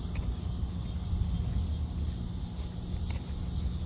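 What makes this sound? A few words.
insects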